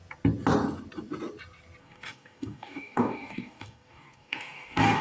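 Plastic Lego Technic parts clicking and knocking as the motorised model, built on a battery box, is handled and set down on a wooden table. A handful of separate knocks, the loudest about half a second in and near the end.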